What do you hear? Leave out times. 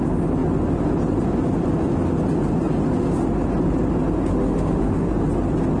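Steady cabin noise of an Airbus A320-family jet airliner in cruise, heard from a window seat: engines and air rushing past the fuselage as an even, unchanging low rumble.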